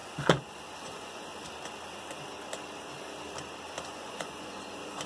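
Hard plastic parts of an LED fog light being handled as the adjuster is fitted into the housing: one sharper knock about half a second in, then scattered light plastic clicks.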